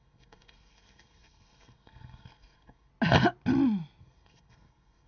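A woman clearing her throat: two short loud bursts about three seconds in, the second voiced and falling in pitch. Before it, faint rustling of card paper being handled.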